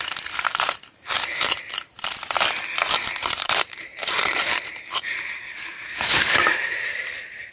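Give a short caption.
Screwdriver scraping and prying into crumbly kaolin and quartz vein rock, giving irregular gritty scrapes and crunches as the rock breaks up.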